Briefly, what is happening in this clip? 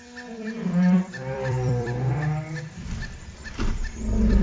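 Dinosaur calls on a film soundtrack: a long, low call that wavers in pitch, over a fast, faint ticking.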